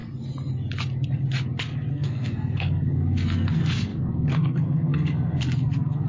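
A steady low mechanical hum, with scattered clicks and light scrapes on top.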